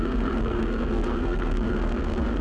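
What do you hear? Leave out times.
Steady, loud rush of wind and road noise on a bicycle-mounted camera riding along a paved street, with a constant low rumble and an even hum that does not change.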